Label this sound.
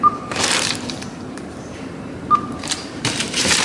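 bag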